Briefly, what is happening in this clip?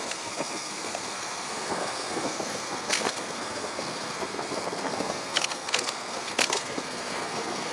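Steady rush of wind and tyre noise from a bicycle being ridden.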